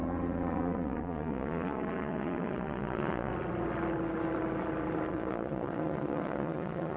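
Helicopter flying over low, a loud, steady rotor and engine drone made up of many even tones.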